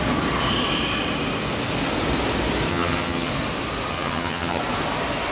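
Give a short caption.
Steady rushing of water pouring and spraying down from an indoor water-park play structure, echoing in a large hall.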